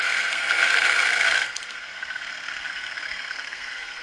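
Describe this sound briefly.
Carbide turning tool cutting a spinning wooden spindle on a Craftsman wood lathe: a loud, steady scraping cut over the lathe's running.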